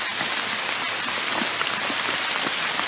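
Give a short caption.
Rain falling steadily, an even hiss with scattered clicks of single drops.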